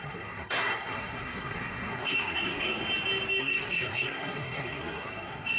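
A hand-held party popper (confetti cannon) goes off with one sharp bang about half a second in. High-pitched tooting tones follow in pulses a couple of seconds later and again near the end.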